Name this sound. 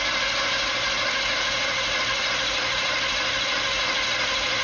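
engine starter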